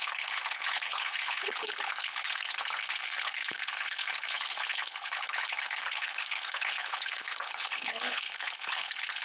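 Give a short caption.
Spring rolls deep-frying in hot oil, a steady crackling sizzle.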